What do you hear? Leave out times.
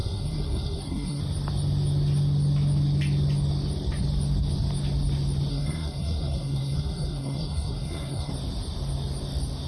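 Outdoor countryside ambience.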